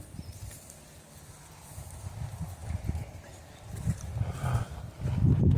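Soft, irregular low thuds of a horse's hooves stepping on grass close by. Louder knocks and rubbing from the phone being handled come in the last second.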